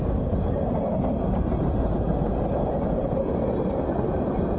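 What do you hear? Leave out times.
A CSX mixed freight train's cars (boxcars, covered hoppers, tank cars and flatcars) rolling past at close range: a steady, loud rumble of steel wheels on the rails.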